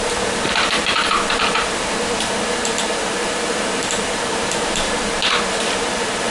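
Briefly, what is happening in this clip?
Computer keyboard typing.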